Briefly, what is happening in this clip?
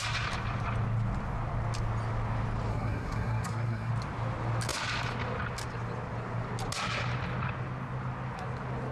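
Flintlock muskets fired one after another down a line of soldiers in a feu de joie.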